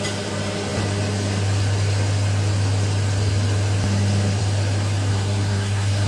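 A short click, then a steady low electric hum from a small fan-type motor, with an even hiss over it; it gets a little louder about a second in.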